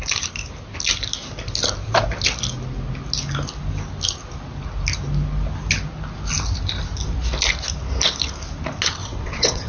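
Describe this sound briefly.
A person chewing McDonald's French fries close to the microphone: many short, soft crunching clicks.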